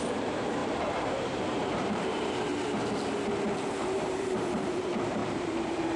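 Electric train pulling in on the adjacent track over wheel and rail noise, its motor whine falling steadily in pitch as it brakes.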